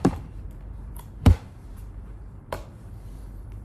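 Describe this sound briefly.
Handling noises while a laptop charger is being plugged in.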